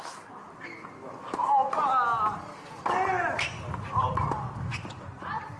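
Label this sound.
tennis ball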